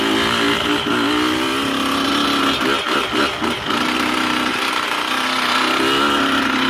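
Small dirt bike engine running under way at a mostly steady pitch, with a few quick rev changes about two and a half to three and a half seconds in.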